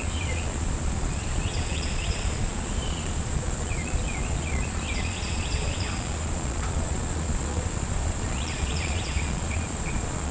Soundscapes > Urban
AMBSubn-Summer Outside small apartment complex, insects, birds, traffic, Gandy's Apt 1130AM QCF Gulf Shores Alabama Zoom H1n
Small apartment complex on souther gulf coast island, summer morning.